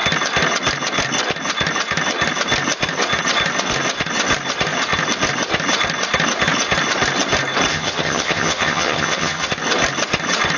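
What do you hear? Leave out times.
Fairbanks Morse 3 hp Z single-cylinder stationary engine running steadily with a rapid, even firing beat. It is fed through its newly fitted check valve and copper fuel line, and it keeps running, a sign the check valve is working. The sound starts abruptly and holds steady.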